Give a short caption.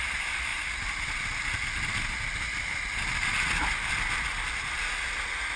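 Longboard wheels rolling fast on asphalt, with wind rushing over the pole-mounted camera's microphone in a steady roar.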